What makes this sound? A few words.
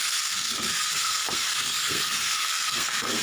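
frying food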